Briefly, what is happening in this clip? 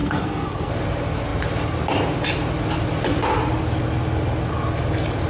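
Steel spoon clinking and scraping against the bowl while stirring water into wheat flour, a handful of short sharp clinks over a steady low background hum.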